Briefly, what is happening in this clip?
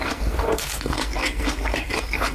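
Close-miked eating: a man slurping and chewing stir-fried instant noodles wrapped in roasted seaweed, with many wet clicks and smacks.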